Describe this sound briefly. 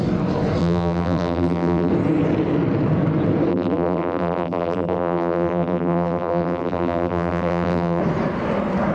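Jet noise from a Sukhoi Su-30MKM's twin AL-31FP afterburning turbofans during an aerobatic display: a loud, continuous rush whose tone sweeps slowly down and back up several times as the fighter manoeuvres overhead.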